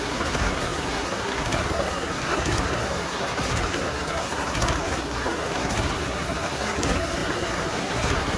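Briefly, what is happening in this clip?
Ford 3600 tractor's three-cylinder diesel engine running with a low, regular pulse, mixed with a steady rush of water pouring from a tube-well pipe into a concrete tank.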